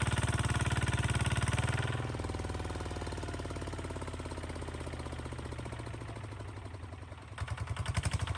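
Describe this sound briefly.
Single-cylinder diesel engine of a two-wheel walking tractor chugging with a fast, even knock as it hauls a trailer loaded with soil.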